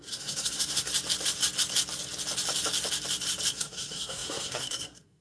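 Brown rice shaken down inside a small fabric bag with a funnel in its opening: a rapid, grainy rustling hiss of the grains shifting, which stops abruptly about four and a half seconds in.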